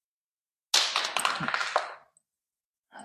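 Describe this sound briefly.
Metal parts and bolts being handled while a swing-arm removal bracket is bolted to a motorcycle's footrest hanger mount.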